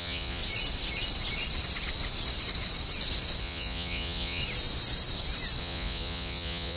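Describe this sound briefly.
A steady, high-pitched dawn chorus of insects such as crickets fills the air without a break, with a few faint bird chirps scattered over it.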